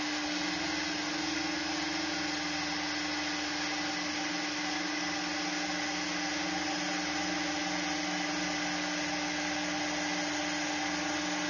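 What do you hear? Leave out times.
CNC wood lathe at work turning a wooden leg, its motors running with a steady whine and hum.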